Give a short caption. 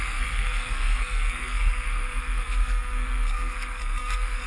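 Steady rush of air over the onboard camera microphone of an FPV RC plane gliding with its motor dead, with a faint steady drone under the wind noise.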